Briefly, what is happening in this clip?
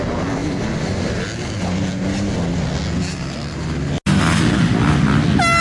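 Motocross bikes racing on a dirt track, their engines revving up and down as they work through jumps and corners.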